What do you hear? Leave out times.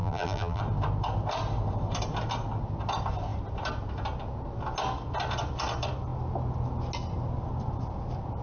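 Irregular metal clicks and clanks of a wrench and sensor socket working a crusty O2 sensor loose from a 2008 Chevy Impala's exhaust pipe, some in quick clusters.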